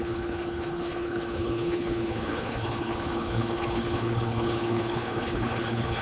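Yamaha Enduro 25 hp two-stroke outboard motor running steadily at speed under the rush of the boat's wake. It is running smoothly.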